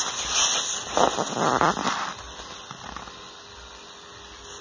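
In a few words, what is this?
handling noise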